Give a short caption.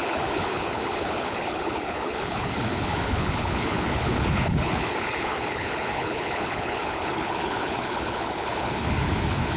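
Small waves washing over rocks on the shore, a steady rush that swells and eases in slow surges.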